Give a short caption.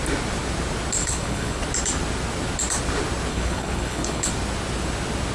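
Computer mouse buttons clicking, a dozen or so faint sharp clicks, several in quick pairs like double-clicks.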